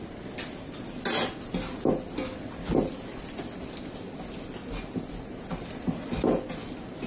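Close-up eating sounds: about six short, sharp mouth and hand noises as rice with potato curry and lentil dal is mixed and eaten by hand from a steel plate. The loudest come a little under one and a half seconds in and near the end.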